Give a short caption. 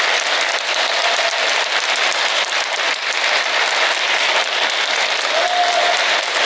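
Audience applauding steadily after a symphonic band piece ends.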